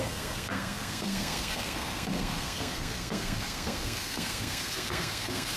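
Food frying in a pan on a gas stove: a steady sizzle that grows louder about half a second in and again near the end, with a few short knocks.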